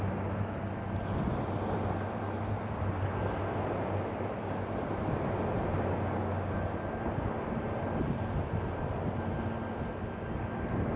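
De Havilland Canada DHC-6-300 Twin Otter's two Pratt & Whitney PT6A turboprops at takeoff power: a steady propeller drone over broad engine noise, with a thin high whine. The low propeller hum fades a little past midway as the aircraft lifts off and climbs away.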